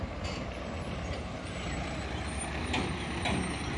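Steady low outdoor rumble, with two sharp clicks about half a second apart near the end.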